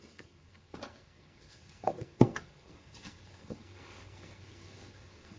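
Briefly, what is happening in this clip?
Light clicks and taps of a metal paint can's lid being fitted and pressed down on the can.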